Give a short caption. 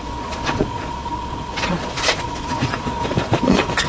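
Scattered knocks and clatter of hands working inside a plywood dresser carcass, around the drawer-slide hardware.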